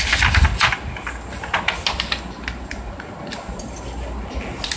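Paper pages being turned and handled: a crisp rustle in the first second, then a few scattered light clicks and crackles.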